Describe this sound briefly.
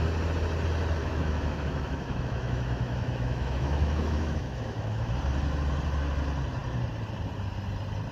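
Wheel loader's diesel engine working as the machine steers and drives away.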